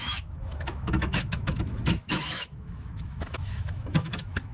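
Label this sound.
impact wrench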